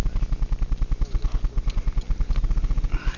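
Motocross motorcycle engine idling with a fast, even low beat, about ten pulses a second, with a few light clicks of handling noise on top.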